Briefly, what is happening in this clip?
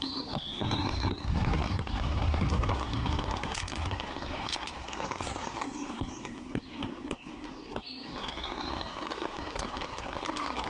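Dry sticks and twigs being snapped by hand, a long series of sharp, irregular cracks. A bird sings a short rising-and-falling phrase several times in between.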